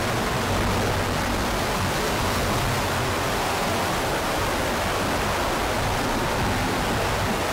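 Daewoo washing machine running: a loud, steady noise with a low hum underneath.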